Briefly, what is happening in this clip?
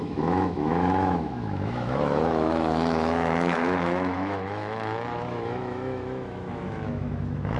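Turbocharged 2.0-litre four-cylinder engine of a modified Lancia Delta Integrale EVO2 race car revving hard, its pitch climbing and falling through the gears.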